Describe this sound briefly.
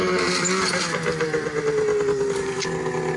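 Race snowmobile's two-stroke engine revving hard in repeated bursts, its pitch rising and falling as the sled is driven up a ramp onto a pickup's tailgate.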